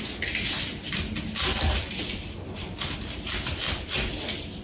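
Kitchen knife cutting broccoli florets from the stems on a plastic cutting board: faint, irregular taps and crunches, with a louder cut just under two seconds in.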